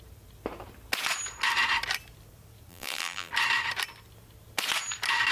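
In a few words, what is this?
rifle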